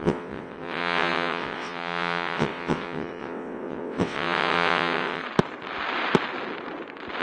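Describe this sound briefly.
Starmine fireworks barrage.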